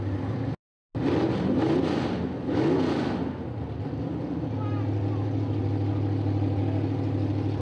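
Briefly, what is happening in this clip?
Drag-racing car engines running steadily at the starting line.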